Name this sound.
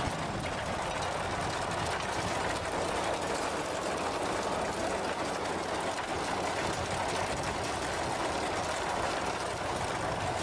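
tractor engine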